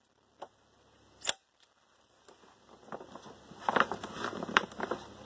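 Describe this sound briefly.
Hand staple gun snapping staples through a heavy plastic tarp into a log roof edge.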